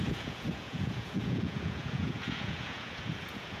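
Wind buffeting a phone microphone outdoors, heard as irregular low rumbles over steady street noise.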